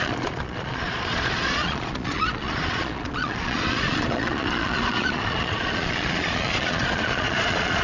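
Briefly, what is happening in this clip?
Virhuck Stunt X toy RC stunt car running, its two small electric motors and gearbox whining as it drives over asphalt and onto a ramp.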